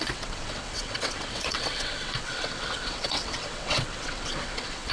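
Cardboard box being handled, its flaps folded in and out: irregular light clicks and taps, with about five sharper knocks, the sharpest a little past halfway.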